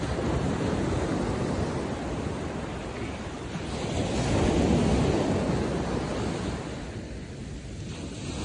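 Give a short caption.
Ocean waves breaking and washing up the beach.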